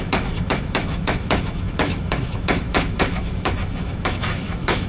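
Chalk tapping and scraping on a blackboard as letters are written: a quick run of short, sharp clicks, about four a second.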